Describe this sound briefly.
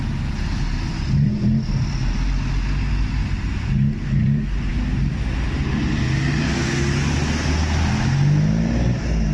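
Tuk-tuk's small engine idling steadily in stopped traffic.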